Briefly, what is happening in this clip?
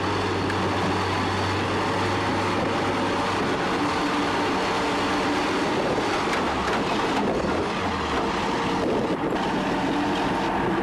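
Diesel engines of excavators and crawler dozers running steadily and loudly.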